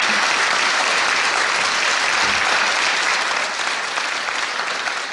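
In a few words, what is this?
applause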